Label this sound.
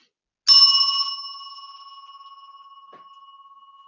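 bell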